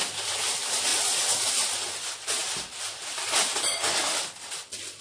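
Aluminium foil crinkling and rustling as a sheet is spread over a roasting tin and pressed down around its edges.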